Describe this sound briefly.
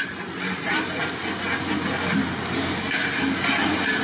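Onions and diced vegetables sizzling in hot oil in a large metal pot, stirred with a long metal ladle that now and then knocks and scrapes against the pot, over a steady hiss.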